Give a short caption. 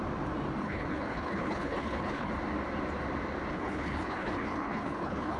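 London Underground Jubilee line train (1996 tube stock) running at speed through a tunnel, heard from inside the carriage: a loud, steady rumble and roar of wheels on rail, with a high whine that fades in and out.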